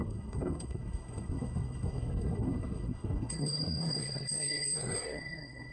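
Bicycle bell rung in a quick run of about seven or eight strikes, its tone ringing on for a second or so after the last one. A steady low rumble of wind on the microphone runs underneath.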